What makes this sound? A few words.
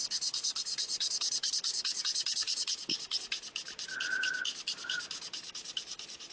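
marker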